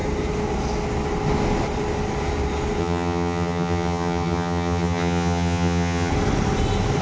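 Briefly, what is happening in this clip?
Sany SYG5230THB 370C-8 truck-mounted concrete boom pump running as its boom unfolds: engine rumble under a steady hydraulic whine.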